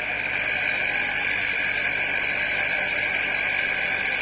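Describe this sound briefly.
Steady night-time chorus of calling frogs and insects, a continuous high trilling with no breaks or changes.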